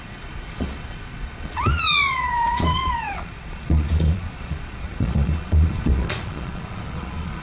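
Kitten giving one loud, long meow about one and a half seconds in that rises, dips, rises again and falls away. It is followed by several soft thumps of kittens scuffling on a leather sofa.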